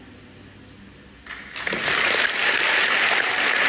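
The orchestra's last held chord fades out, and about a second and a half in the concert-hall audience breaks into loud applause.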